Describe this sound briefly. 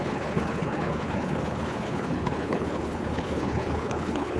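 HO-scale model train car rolling along the track, heard through the car body: a steady rumble with a low hum and scattered light clicks.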